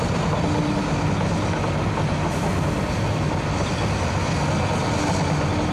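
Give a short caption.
Heavy diesel engines of a Case excavator and Mercedes dump trucks running steadily, a low engine hum that does not let up.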